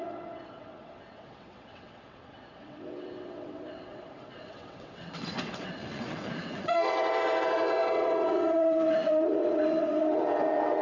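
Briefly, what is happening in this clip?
NJ Transit electric locomotive's multi-note horn sounding as the train approaches.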